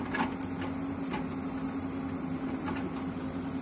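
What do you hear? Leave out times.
Hyundai 220 crawler excavator's diesel engine running steadily with a strong hum while the bucket cuts into the hillside, with a few sharp knocks and scrapes from the bucket and falling earth.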